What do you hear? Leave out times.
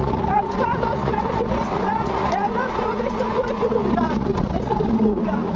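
Peugeot 106 N2 rally car's four-cylinder engine heard from inside the cabin, held at high revs at full throttle, with the revs dropping and climbing again several times for gear changes and braking into corners.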